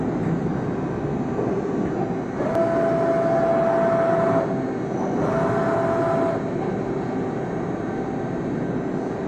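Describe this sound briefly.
Romi M23 CNC lathe running, a steady mechanical hum.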